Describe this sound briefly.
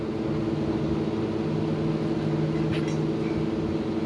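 Steady hum of running workshop machinery.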